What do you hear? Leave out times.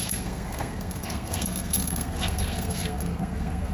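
Light jingling and clicking in scattered short bursts as someone walks, over a low steady hum.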